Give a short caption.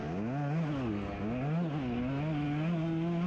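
Onboard sound of a racing dirt bike's engine, revving up and dropping back over and over as the throttle is worked around the track.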